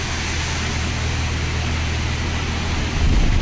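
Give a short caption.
Laser Wash PE-M9 touchless car wash spraying high-pressure water over a car: a steady hiss of spray over a low machine hum.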